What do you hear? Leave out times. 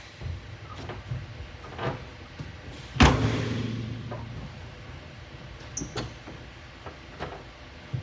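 Austin Mini Cooper S race car: a door shuts with a thud and switches click.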